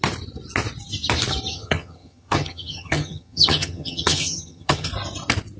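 Sharp, irregular taps and clicks, roughly two a second, with a couple of short raspy chirps from a young cockatiel in pin feather about midway.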